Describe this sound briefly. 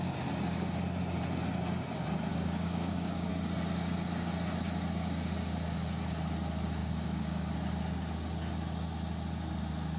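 Diesel engines of dump trucks and a bulldozer running steadily under load in mud.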